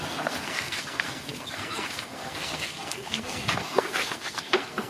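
Macaques calling with many short squeaks, over a patter of small scuffling clicks.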